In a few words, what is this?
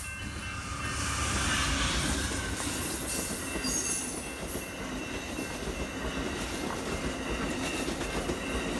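passenger train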